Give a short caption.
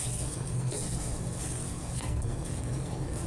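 Plastic food-handling gloves and a plastic lining crinkling and rustling as coconut filling is spread and a chocolate sponge layer is pressed down into a metal cake ring, with a few light knocks and scrapes.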